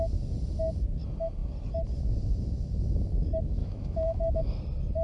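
Metal detector giving short beeps of one steady mid pitch, singly and in quick bunches of two or three, as its coil is swept over loose dug sand, signalling metal under the coil. Wind rumbles on the microphone throughout and is the loudest sound.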